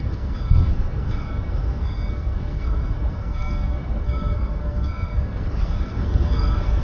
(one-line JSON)
{"title": "cologne, karthäuser wall, bell of nearby cloister and traffic", "date": "2009-08-02 15:18:00", "description": "cloister bells vanishing in the street traffic\nsoundmap nrw: social ambiences/ listen to the people in & outdoor topographic field recordings", "latitude": "50.92", "longitude": "6.96", "altitude": "53", "timezone": "Europe/Berlin"}